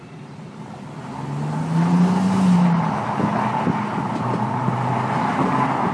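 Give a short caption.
Bentley Continental GTC Speed's twin-turbo W12 heard from inside the open-top cabin.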